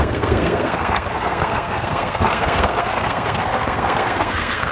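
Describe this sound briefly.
Honda Navi scooter's small 109cc single-cylinder engine running as it is ridden along, mixed with wind rushing over the microphone.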